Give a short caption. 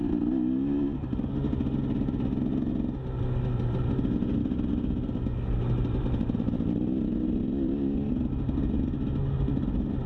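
KTM 300 EXC single-cylinder two-stroke enduro engine under riding load, its pitch climbing under throttle and dropping back again and again as the bike is ridden along a dirt singletrack.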